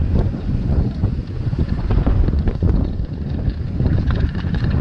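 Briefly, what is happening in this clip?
Strong wind buffeting the camera's microphone, gusting unevenly, while a mountain bike rolls down a rocky gravel trail with a steady patter of tyre crunch and rattles over the stones.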